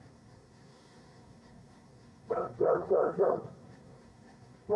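A dog barking: four quick barks about two and a half seconds in, then a single bark near the end.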